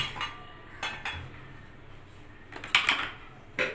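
Four sharp clinks and knocks of a wooden spatula against a metal pan of heating milk, the loudest about three seconds in.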